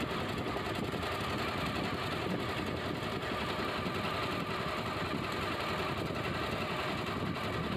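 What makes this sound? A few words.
boat engine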